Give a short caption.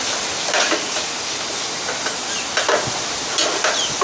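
Egg mixture frying in a pan on a Coleman camp stove with a steady sizzling hiss, while a folding spatula scrapes and taps against the pan in irregular strokes, some of them sharp clicks.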